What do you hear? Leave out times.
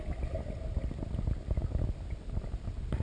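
Muffled low rumbling and sloshing of sea water against a GoPro HD Hero 2 in its waterproof housing held under the surface, with scattered knocks.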